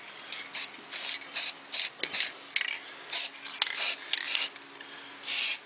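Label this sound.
spray can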